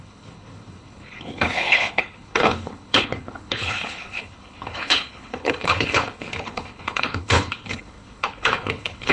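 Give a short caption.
Large plastic building blocks and marble-run track pieces being handled, pressed together and set down: irregular sharp clicks and knocks, with a few short stretches of rattling.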